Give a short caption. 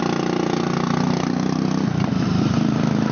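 Racing lawn mower's small engine running hard, its pitch rising and falling as it revs up and eases off in turn.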